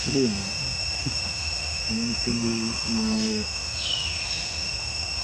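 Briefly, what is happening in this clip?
Steady insect chorus, a continuous high-pitched buzz that never breaks.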